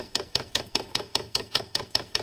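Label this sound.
fuel pump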